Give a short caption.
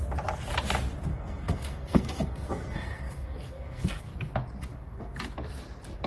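Irregular clicks and light knocks of hoses, clips and plastic fittings being handled and worked loose in a car's engine bay, over a low steady background rumble.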